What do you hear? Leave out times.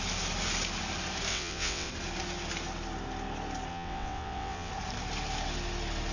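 Tractor engine running steadily as it works, its pitch and level shifting a little.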